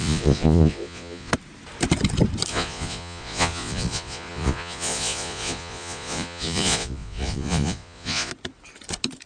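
Irregular wooden knocks, low thumps and rustling from short logs being handled and set in place, with a few louder thumps about half a second in.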